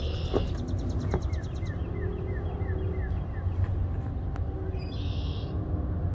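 Small songbirds singing: a buzzy phrase running into a fast trill, then a run of short falling whistled notes, and another brief buzzy phrase about four and a half seconds in.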